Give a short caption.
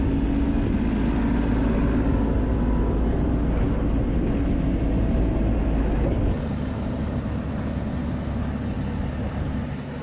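Diesel engine of a Mahindra compact tractor with a front loader, running steadily while it works dirt. The drone changes abruptly several times as the clips cut.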